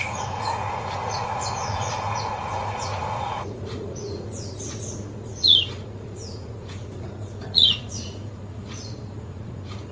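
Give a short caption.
Kecial kuning, a yellow white-eye, giving short sharp 'ciak' chirps: a few widely spaced calls for much of the time.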